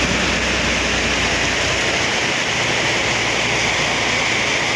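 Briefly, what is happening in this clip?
Heavy rain pouring steadily on the road and roofs.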